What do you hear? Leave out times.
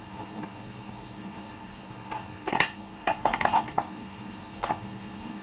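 Metal hold-down clamp parts and bolts clinking and scraping as a clamp is fitted and tightened on a CNC router's T-slot table: scattered single clicks and short clusters of clatter, over a faint steady hum.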